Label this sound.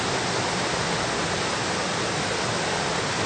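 waterfall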